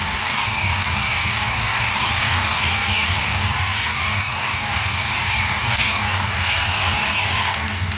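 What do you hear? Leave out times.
Small electric motor of an Adventure Force Metal Racer toy RC truck whining as it drives, its rubber tires running on bare concrete, with a few light clicks, over a steady low hum.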